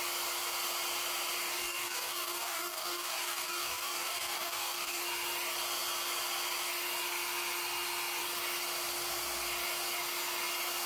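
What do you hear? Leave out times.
Handheld hair dryer switched on and running steadily, blowing air over wet acrylic pour paint, with a steady motor hum under the rush of air.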